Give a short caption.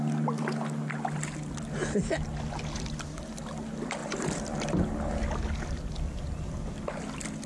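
Kayak paddling: water splashing and dripping from the paddle, with a few sharp knocks of the paddle.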